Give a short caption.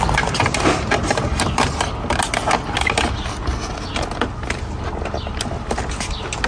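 Carbon-fibre mirror cover being worked onto a Ford Mustang's side mirror housing by hand: scattered light clicks, taps and scrapes of the hard shell against the mirror, at uneven intervals.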